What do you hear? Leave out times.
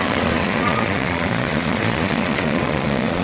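Steady city street traffic noise from cars and trams passing along a tram-lined road.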